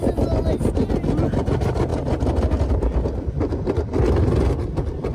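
Toboggan sliding fast down a grassy slope: a rough, steady rumble and scraping with frequent small knocks, mixed with wind buffeting the microphone.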